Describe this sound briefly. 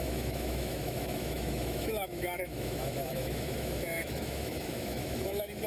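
Steady rush of air over a glider in flight, heard from inside the cockpit.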